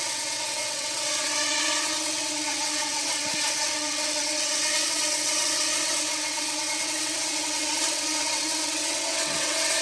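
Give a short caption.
Small quadcopter drone flying indoors, its motors and propellers giving a steady buzzing whine.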